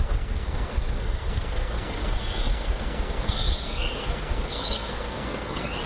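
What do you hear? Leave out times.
Street traffic and a Melbourne tram running along street tracks, a steady rumble heavy in the low end.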